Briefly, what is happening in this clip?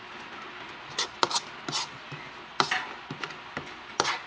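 A fork stirring and mashing a thick patty mixture in a bowl.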